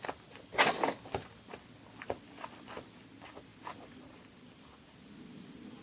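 A basketball strikes a portable hoop with one sharp knock about half a second in, followed by a few lighter knocks of the ball and footsteps on the dirt over the next few seconds. Crickets trill steadily in the background.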